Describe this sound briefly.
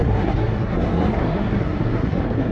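Heavy wind buffeting the microphone of a camera on a moving vehicle, with road and engine noise beneath it.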